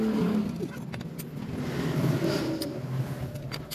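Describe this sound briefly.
Sharp metal clicks as a long socket extension and tools knock against the CVT cover bolts of a scooter, over a steady engine hum running nearby.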